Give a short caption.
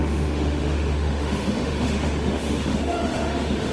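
A WAP-5 electric locomotive and its rake of double-decker passenger coaches passing through a station at speed: a loud, steady rumble of wheels on the rails.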